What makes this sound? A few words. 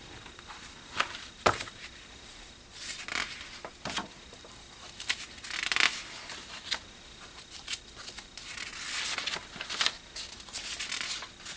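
page turning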